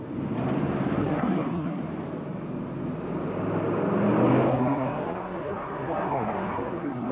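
An engine running, its pitch rising in stretches.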